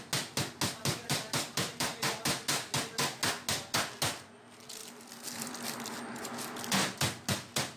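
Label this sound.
baking tray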